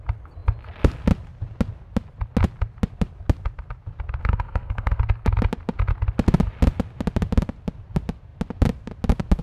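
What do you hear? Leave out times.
Aerial fireworks display.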